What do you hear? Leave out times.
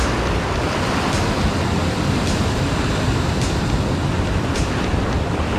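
Rough surf washing and breaking against a rocky shoreline, with wind buffeting the microphone as a low rumble.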